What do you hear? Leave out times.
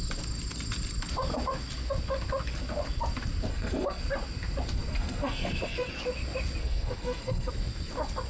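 Chickens clucking over and over as they gather around, with small clicks of dried corn kernels being stripped by hand from the cob into a plastic basket.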